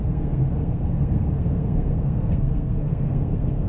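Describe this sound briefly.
Steady drone of a Peterbilt rollback tow truck's engine and road noise heard from inside the cab at highway speed.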